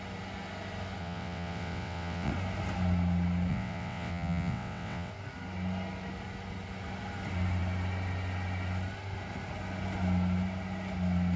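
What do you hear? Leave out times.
Compact tracked rice combine harvester running while it cuts rice: a steady engine hum under a clatter of machinery.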